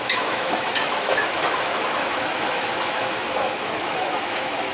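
Steady background hiss of a food stall with a faint hum, and a few light clicks and knocks in the first second and a half.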